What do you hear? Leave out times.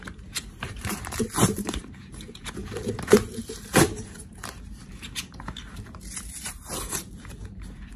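Foil-lined cardboard Pringles tube being torn and peeled off a cylindrical soap loaf in strips, giving irregular tearing and crinkling throughout.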